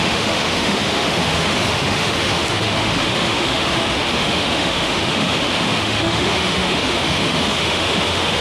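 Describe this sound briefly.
Steady rush of flowing river water, even throughout with no separate splashes or knocks standing out.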